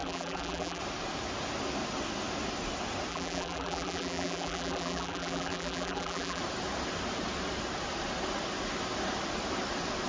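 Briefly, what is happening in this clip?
Steady rush of a waterfall pouring into its plunge pool, an even roar of water with no pitch.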